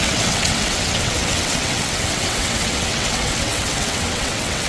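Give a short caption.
Heavy rain pouring steadily onto a paved road.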